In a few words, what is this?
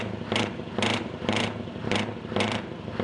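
truck engine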